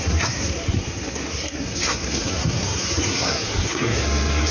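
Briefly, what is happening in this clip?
Low rumble of wind buffeting a handheld phone's microphone, mixed with car engines and traffic around a parking lot, with scattered clicks and faint voices now and then.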